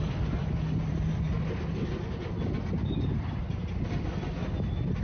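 Freight train cars (covered hoppers and tank cars) rolling past at close range: a steady low rumble of steel wheels on rail, with irregular clunks.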